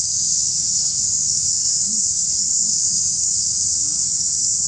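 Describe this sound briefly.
Steady, high-pitched drone of insects that runs through the whole stretch.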